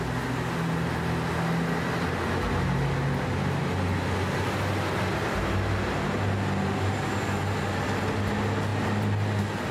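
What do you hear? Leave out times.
A train running: a loud low drone that steps up and down in pitch a few times over a steady rush of running noise.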